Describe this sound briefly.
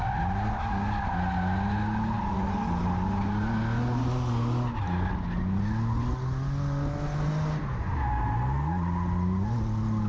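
Nissan 350Z drift car on a drift run: the engine revs up and drops again and again as the throttle is worked, and the tyres squeal steadily through long slides, breaking off briefly a few times between them.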